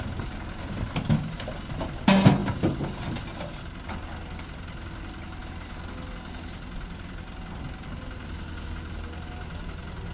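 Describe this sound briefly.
Caterpillar hydraulic excavator's diesel engine running steadily while its bucket digs into a rocky slope, with scattered knocks and clatter of stone and steel.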